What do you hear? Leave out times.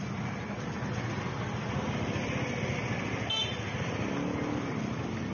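Busy street ambience: chatter of people walking along the lane mixed with motorbike and traffic noise.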